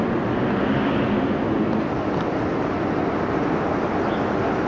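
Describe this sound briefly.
Steady city street noise: a continuous rumble of traffic.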